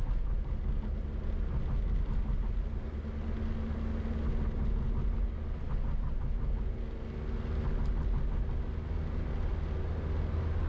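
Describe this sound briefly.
Toyota Rush heard from inside the cabin while driving: a steady low rumble of engine and road noise, with the engine hum shifting in pitch now and then.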